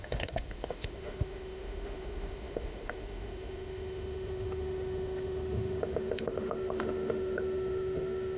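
An action camera goes into a swimming pool with splashing, then records muffled sound underwater: a steady low hum and a run of light clicks or taps about five and a half to six and a half seconds in.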